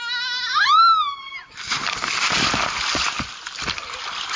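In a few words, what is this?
splash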